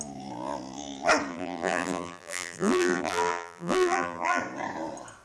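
An 11-week-old Great Dane puppy grumbling low, then barking about half a dozen sharp barks that rise and fall in pitch, in a protesting temper tantrum; the barks die away near the end.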